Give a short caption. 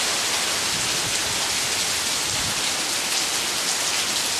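Heavy thunderstorm rain pouring down, a steady dense hiss.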